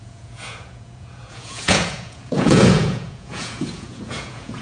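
A sharp slap and then a heavy thud about two-thirds of a second later, the thud the loudest: a martial artist dropping his body onto the training-floor mat during a taekwondo form. Softer scuffs and knocks of movement on the mat follow.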